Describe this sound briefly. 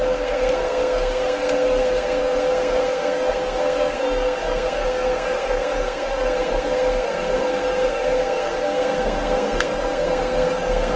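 Steady electric machine hum with a strong held tone and several fainter ones above it, unchanging throughout. A few faint, light metal clicks sound over it as a hex key works cap screws.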